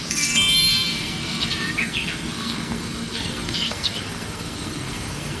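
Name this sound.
chime, birds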